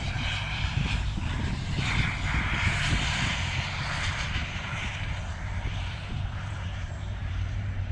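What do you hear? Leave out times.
Jet engines of an Etihad Airways airliner running on the runway.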